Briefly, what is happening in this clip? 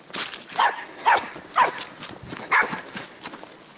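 Pumi puppy yapping while herding sheep.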